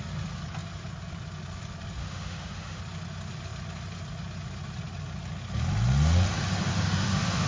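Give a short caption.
Kubota DC70 Plus rice combine harvester's diesel engine running steadily.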